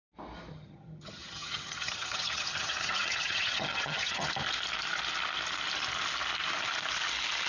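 Small flour-battered catfish frying in hot oil in a pan: a steady sizzle that starts about a second in and grows louder.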